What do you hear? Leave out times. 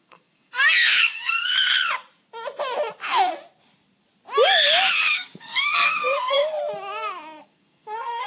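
Baby laughing in repeated high-pitched bursts with short pauses between them.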